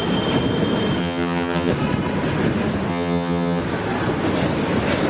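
Multiple EMD WDG4 diesel-electric locomotives, two-stroke V16 engines, running under load as they haul a steel freight train, a steady deep rumble mixed with wheel and wagon clatter. A faint high wheel squeal sounds in the first second or so.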